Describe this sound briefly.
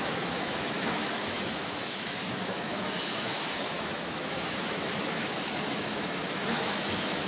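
Water bottling line running: a steady rushing machine noise from conveyors and bottling machinery moving filled plastic water bottles.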